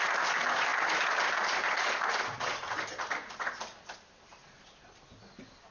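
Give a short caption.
Audience applauding.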